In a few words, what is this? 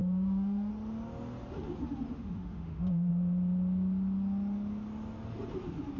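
car engine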